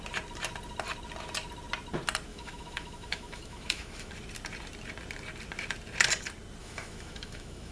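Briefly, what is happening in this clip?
Small irregular clicks and taps of a screwdriver and fingers working tiny screws out of a plastic drone frame.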